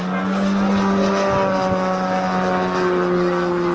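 3W two-stroke petrol engine of a large-scale RC Pitts Special biplane running at high power in flight: a loud, steady buzzing note that comes up just after the start and holds, sagging slightly in pitch toward the end.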